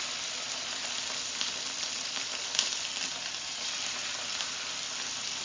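Marinated swordfish steaks sizzling in a hot oiled skillet as they are laid in: a steady frying hiss with a few sharp crackles.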